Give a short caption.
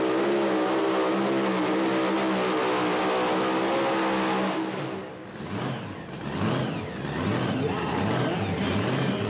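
Supercharged engine of a super-modified two-wheel-drive pulling truck at full throttle under the sled's load.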